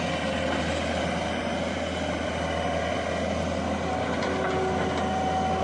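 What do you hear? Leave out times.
John Deere 317 skid steer loader's diesel engine running steadily while the machine works its bucket and drives across gravel.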